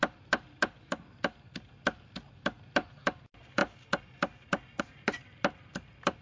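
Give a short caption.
Cleaver chopping red chilies on a chopping board.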